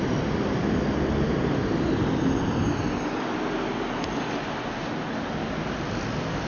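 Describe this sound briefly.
Steady wash of city traffic noise.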